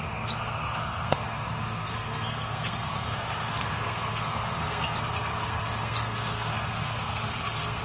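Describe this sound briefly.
Combine harvester engine running steadily with a low hum, with birds chirping briefly and often over it.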